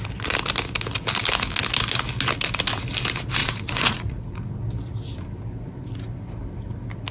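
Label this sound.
plastic bag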